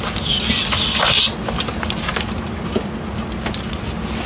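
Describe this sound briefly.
Two ferrets play-fighting: a handful of short hisses.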